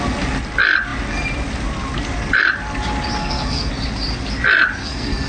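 Toco toucan calling: three short, harsh calls about two seconds apart. Faint high-pitched chirps from another bird come between the second and third calls.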